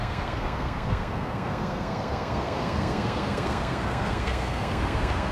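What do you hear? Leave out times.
Boeing 737-800 jet on final approach, its CFM56 engines a low rumble slowly growing louder, mixed with wind buffeting the microphone.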